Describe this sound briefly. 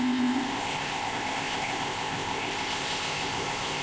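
CNC router spindle running and its bit cutting an aluminium composite sign panel as the gantry travels, a steady mechanical whine over a hiss.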